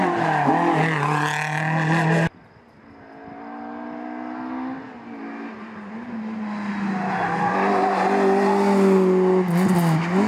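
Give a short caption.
Rally car engines revving hard on a tarmac stage.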